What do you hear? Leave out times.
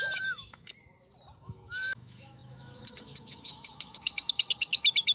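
Male Fischer's lovebird 'ngekek': a long run of rapid, high, sharp chirps with very short gaps between them.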